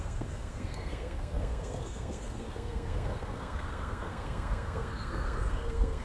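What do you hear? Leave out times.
Outdoor birdsong: short high chirps and trills.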